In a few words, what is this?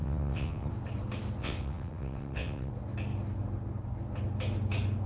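hand tools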